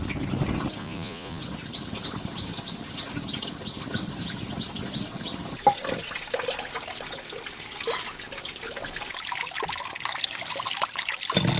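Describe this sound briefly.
Running water trickling and splashing, with a few sharp knocks and clinks scattered through.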